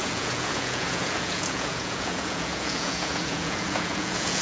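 Heavy rain pouring down, a steady hiss. Near the end a brighter sizzle of spice paste frying in oil in a wok comes up.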